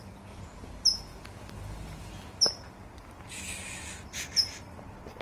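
A small bird chirping repeatedly: about five short, high chirps, one to two seconds apart. A brief rustling noise about three and a half seconds in.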